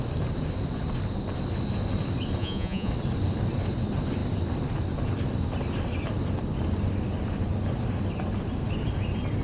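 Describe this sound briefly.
Insects singing.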